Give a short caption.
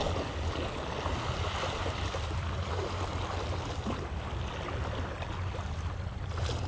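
Small waves washing and lapping against the rocks of a granite seawall, over a steady low rumble.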